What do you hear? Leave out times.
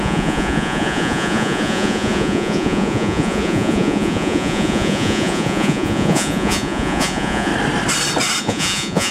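Railway coach running at speed, heard from its open window, with steady wheel-on-rail noise, while a CrossCountry Voyager diesel train passes close alongside on the next track.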